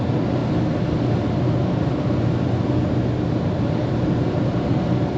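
Steady road noise of a car cruising on a motorway, heard inside the cabin: an even rush of tyres and engine with a low hum underneath.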